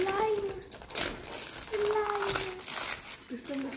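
Gift-wrapping paper crinkling and tearing in bursts as a present is unwrapped by hand, with a child's voice over it.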